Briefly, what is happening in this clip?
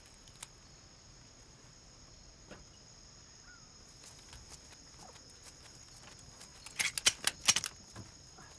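Steady high insect buzzing.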